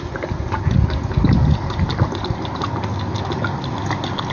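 A man gulping cool water from a canteen in one long drink, with a few heavy swallows about a second in.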